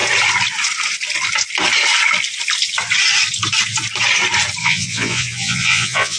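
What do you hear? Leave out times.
Water being poured into a metal pot of mutton curry masala, running and splashing into the gravy, with a few short knocks later on.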